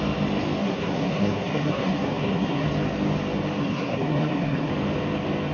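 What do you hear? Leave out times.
Siemens front-loading washing machine running, its drum spinning at a steady speed: an even motor hum with several steady tones over a whir.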